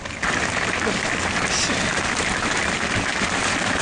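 A herd of long-horned cattle walking close by: many hooves stepping and shuffling on road and dirt, making a dense, steady crackle of small steps that starts abruptly about half a second in.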